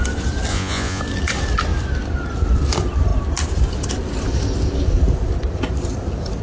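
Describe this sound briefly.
Red peppers being snapped off the plant by hand, giving a few sharp clicks.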